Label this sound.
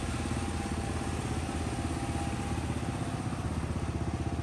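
tractor engine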